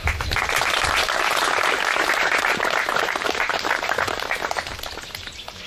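A crowd applauding: a short thump at the very start, then many hands clapping that quickly swell, hold, and thin out toward the end.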